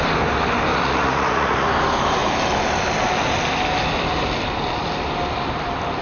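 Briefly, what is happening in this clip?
Highway traffic on a wet road: a steady rumble of truck and car engines and tyres, with engine tones sliding in pitch as vehicles pass.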